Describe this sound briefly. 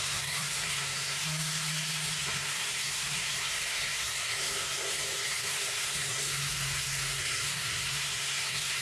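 Pork belly cubes sizzling in a frying pan as they are stirred with a silicone spatula.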